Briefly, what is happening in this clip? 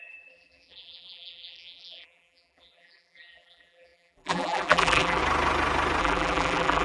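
Tractor engine running steadily with a low, even chug.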